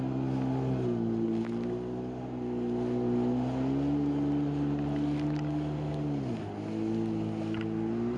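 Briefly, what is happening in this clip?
Yamaha jet ski engine running under way.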